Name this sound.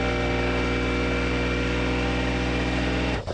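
air compressor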